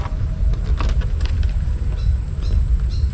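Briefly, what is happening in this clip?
Outdoor rural ambience: a steady low rumble under a steady high-pitched thin hum, with scattered light clicks and ticks.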